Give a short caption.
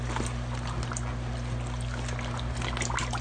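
Wet wool fabric squeezed and pressed by a gloved hand in a tub of hot dye water: faint trickling and sloshing as water runs out of the cloth.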